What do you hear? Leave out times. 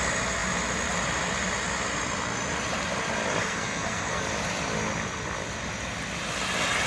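A distant seaplane's propeller engines droning steadily as it taxis out across the water.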